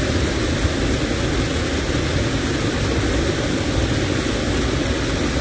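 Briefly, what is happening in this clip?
Steady low rumble and hiss with a faint hum and no distinct events.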